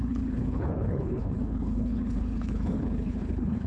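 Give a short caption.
Heavy low wind rumble buffeting the microphone of a handheld camera carried on a run.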